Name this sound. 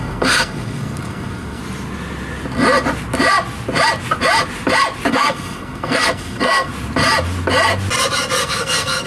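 file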